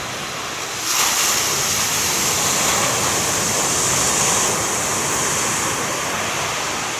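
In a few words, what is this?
ocean waves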